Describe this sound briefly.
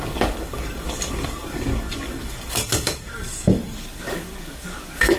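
A slotted spoon stirring boiling peanuts in a metal pot: scattered clicks and knocks of shells and spoon against the pot, a few at a time.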